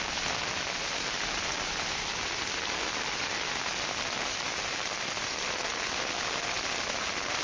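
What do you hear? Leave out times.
Heavy downpour of rain falling steadily, a dense, even hiss of drops on the surfaces.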